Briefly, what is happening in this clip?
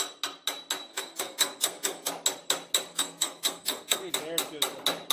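Hammer rapidly striking a cold chisel against the sheet-steel edge of a VW bus door to break its spot welds.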